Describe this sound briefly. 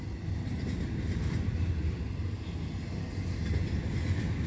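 Double-stack intermodal container train rolling past close by: a steady heavy rumble of steel wheels on rail, with a few sharp clacks as wheels pass over the rail joints.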